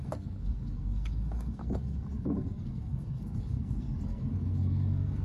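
A few small clicks and taps as parts are handled at an outboard gearcase's oil plugs, over a steady low rumble.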